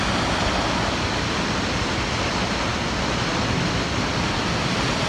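Steady rush of flowing water, an even hiss with no breaks or changes.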